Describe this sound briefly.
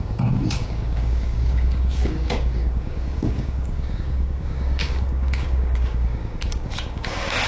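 Cordless drill boring into the glass of an empty rum bottle.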